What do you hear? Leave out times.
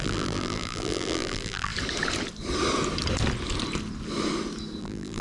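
Shallow creek water sloshing and splashing in soft, uneven swells.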